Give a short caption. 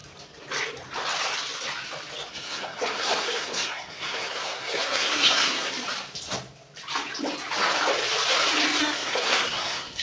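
Clothes being rinsed by hand in a large tub of water: irregular splashing and sloshing as garments are lifted out, dunked and swished.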